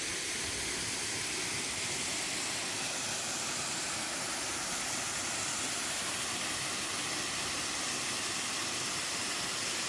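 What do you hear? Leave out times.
Small two-tier mountain waterfall and the stream below it, water rushing steadily over rock.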